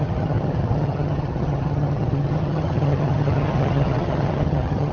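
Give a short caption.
Royal Enfield Hunter 350's single-cylinder engine running steadily under way on the road.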